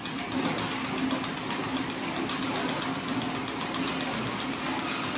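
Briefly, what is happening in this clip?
PE foam fruit-net extrusion line running: a steady machine hum with one constant low tone over a wide noisy wash, with scattered faint clicks.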